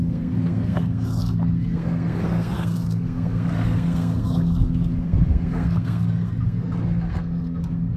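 Water rushing and splashing along the hull of a sailboat under way, with wind buffeting the microphone, over a steady low drone.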